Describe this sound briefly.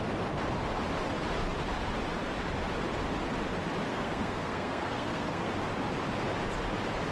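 Ocean surf breaking and washing up a sandy beach.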